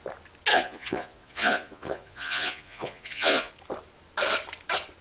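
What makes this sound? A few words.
gulping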